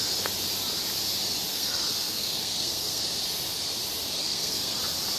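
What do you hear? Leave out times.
Daytime summer chorus of cicadas: a steady, high, pulsing buzz.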